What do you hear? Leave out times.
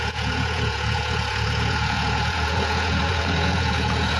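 Sonalika DI-50 RX tractor's diesel engine running with a steady low hum, under a steady hiss of rain.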